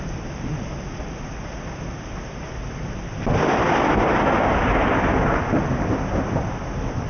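Steady rain, then about three and a half seconds in a sudden loud clap of thunder that rumbles on for a few seconds and slowly fades.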